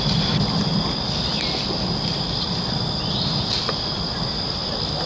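Steady, high-pitched drone of an insect chorus, with a single faint click about one and a half seconds in.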